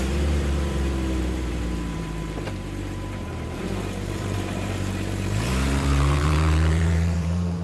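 An engine revving: its pitch climbs at the start, sinks over the next few seconds, climbs again about five and a half seconds in and holds high, then begins to fade near the end.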